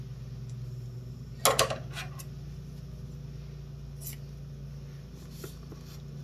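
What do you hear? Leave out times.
Product packaging being handled and opened: scattered scrapes, rustles and clicks.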